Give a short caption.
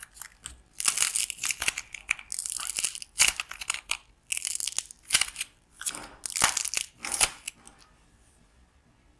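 Hands crushing a white clay figure with a hardened outer skin.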